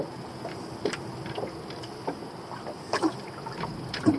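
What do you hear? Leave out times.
Handling noises of fishing tackle in a small boat.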